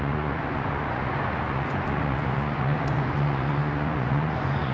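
Helicopter passing overhead: a steady low drone that stops abruptly at the very end.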